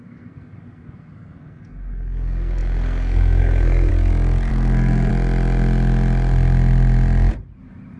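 Car subwoofers driven by two strapped Soundqubed SQ4500 amplifiers playing a 43 Hz test-tone burp for a clamp test. The deep steady tone swells in about one and a half seconds in, holds loud for about five and a half seconds and cuts off abruptly, with the amps held one volume step below clipping.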